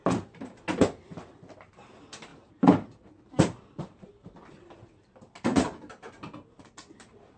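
A series of sharp knocks and thumps at irregular intervals, about six in all. Two come close together about half a second in, and the loudest is near the start.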